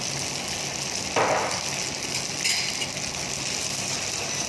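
Stainless-steel frying pan being stirred and tossed with a wooden spatula on an induction hob: a knock about one and a half seconds in, then a sharper metallic clink, over a steady hiss.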